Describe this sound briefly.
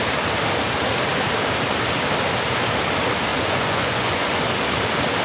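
Fast mountain stream rushing over boulders in white-water rapids and small cascades: a steady, unbroken rush of water.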